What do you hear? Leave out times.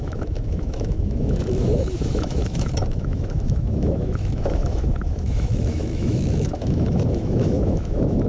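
Mountain bike ridden on a trail: wind rumbling on the camera microphone, with frequent knocks and rattles from the bike over rough ground.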